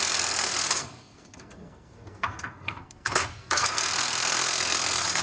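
Power wrench on a long socket extension running down the bolts of a sway-bar frame bracket, in two bursts of about one and two seconds, with a few short clicks between them.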